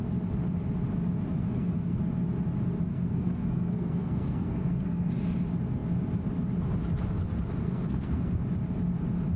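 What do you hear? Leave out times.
Steady cabin noise inside an Airbus A350-900 taxiing, its Rolls-Royce Trent XWB engines at taxi power giving a constant low drone with a faint steady whine above it. A few faint light ticks are heard over the drone.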